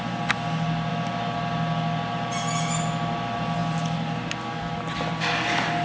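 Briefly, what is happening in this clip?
Steady electrical hum made of several held tones.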